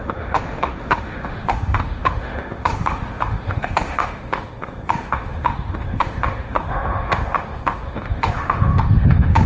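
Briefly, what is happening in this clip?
A horse's hooves clip-clopping at a walk on a tarmac road, a run of sharp, evenly paced clicks.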